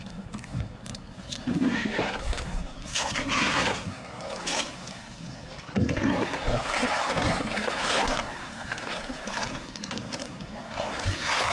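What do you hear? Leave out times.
Shallow seawater sloshing and splashing in irregular swells, as someone wades through it alongside a gill net and a small boat.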